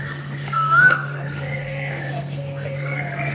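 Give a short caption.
Several birds chirping and calling.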